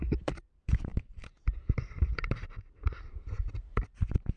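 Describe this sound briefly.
Handling noise from an action camera on a pole being moved about: an irregular run of sharp knocks and clicks with scraping and rubbing against the camera.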